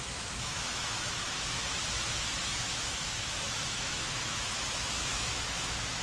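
Steady, even hiss with a low rumble underneath, unchanging throughout, with no distinct clicks or knocks.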